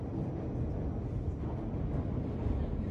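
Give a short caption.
R68 subway car running at speed through the tunnel, heard from inside the car: a steady rumble and rush of wheels on rails.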